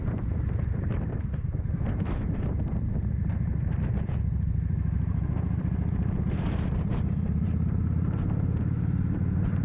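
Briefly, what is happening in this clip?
Yamaha XVS 650 Drag Star Classic's air-cooled V-twin running under way.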